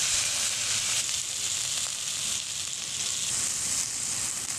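Lingcod fillets frying in a hot pan: a steady sizzle.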